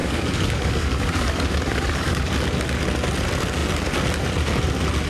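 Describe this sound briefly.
Several battery-powered Tonka Climb-Overs toy trucks running together around a plastic track: a loud, steady, dense noise with a strong low rumble.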